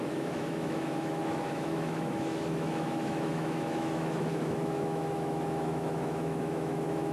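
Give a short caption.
Motorboat engine running steadily at speed, a constant drone over a rush of noise, heard from on board the boat.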